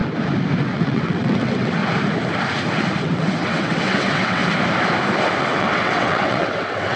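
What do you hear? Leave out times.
Boeing 737-800's CFM56-7B jet engines during its landing roll on the runway.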